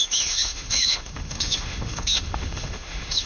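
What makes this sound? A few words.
squeaks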